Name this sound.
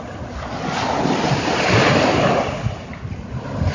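waves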